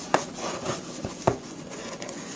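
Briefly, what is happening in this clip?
A folding knife slicing and scraping through the tape and cardboard of a shipping box, with irregular scratching, tearing and sharp clicks as the box is handled and its flaps pulled open.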